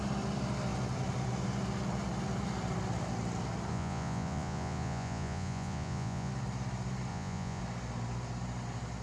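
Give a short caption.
Kubota L4708 tractor's four-cylinder diesel engine running steadily under load while pulling a disc plow through dry soil.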